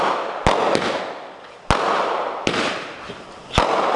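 Aerial fireworks going off: five sharp bangs at uneven spacing, each followed by a crackling hiss that fades before the next shot.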